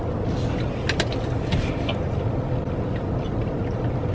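Steady low hum of a car running, heard inside the cabin, with a couple of faint clicks about a second in.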